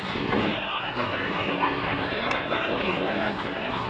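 Crowd of shoppers talking at once, a steady babble of overlapping voices in a busy fish market hall.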